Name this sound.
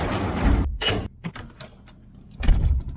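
garage door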